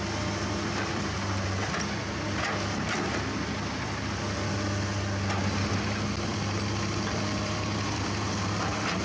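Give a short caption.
Diesel excavator engines running under load.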